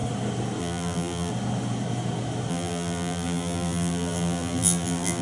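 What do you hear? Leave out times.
Steady mechanical hum with a faint fixed whine, under the light clicks of fly-tying tools as a hackle feather is wound onto a streamer hook.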